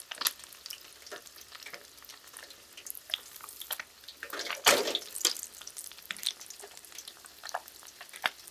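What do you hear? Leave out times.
Ayu (sweetfish) deep-frying in hot oil: a continuous bubbling sizzle dotted with many sharp crackles and pops.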